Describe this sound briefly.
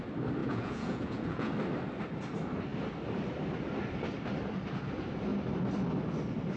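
Moving train heard from a passenger coach: a steady loud rumble of wheels running on the rails, with scattered clatters.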